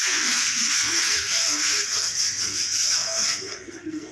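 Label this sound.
rubbing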